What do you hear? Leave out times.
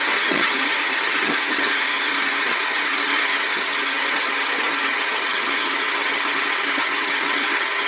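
Built-in electric fan pump of a Bestway inflatable single bed running steadily in deflate mode, drawing the air out of the mattress.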